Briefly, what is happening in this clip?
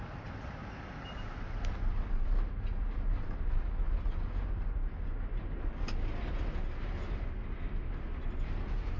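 Tram running on street track.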